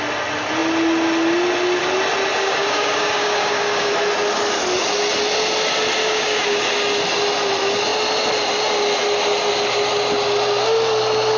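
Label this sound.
electric ducted fan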